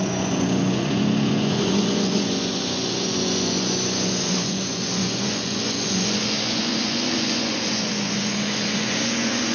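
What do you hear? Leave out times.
Turbocharged diesel engine of a John Deere 8330 Limited Pro Stock pulling tractor at full power under load during a pull. A high turbo whine rises over the engine, whose pitch wavers as it works.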